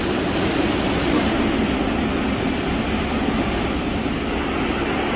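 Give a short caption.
New York City subway train moving along the track, a steady rumble throughout.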